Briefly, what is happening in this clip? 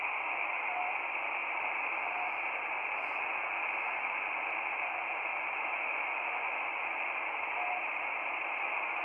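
Tecsun PL-330 shortwave receiver in upper sideband on 3756 kHz, playing 'The Pip', a Russian military channel-marker station.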